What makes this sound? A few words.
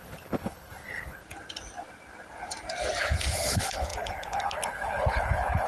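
electric train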